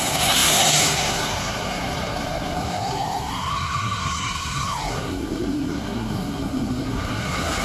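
Motors of an iFlight Nazgul Evoque F5 five-inch FPV quadcopter whining, the pitch climbing and falling with the throttle: a brief louder rush just under a second in, a rise about three and a half seconds in, a sharp drop about five seconds in, then a climb again near the end.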